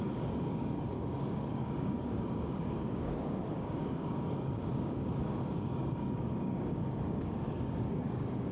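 Motorcycle running at a steady cruising speed: a loud, even rumble with road and wind rush, and a faint steady whine that fades out near the end.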